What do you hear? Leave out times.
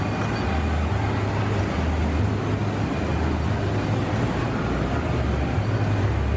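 Small electric kiddie train ride running around its floor track, a steady rumble.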